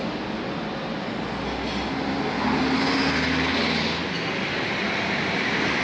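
Street traffic noise, with a motor vehicle passing close by: its engine grows louder about two seconds in and fades again about four seconds in.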